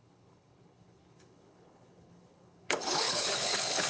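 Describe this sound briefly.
Snapper riding mower's 14.5 hp overhead-valve engine cranked over by its starter with the spark plug out, turning over easy, to blow oil out of the flooded cylinder.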